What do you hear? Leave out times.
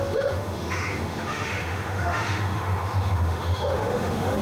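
Outdoor ambience from a drama soundtrack: birds giving short, irregular calls over a steady low hum.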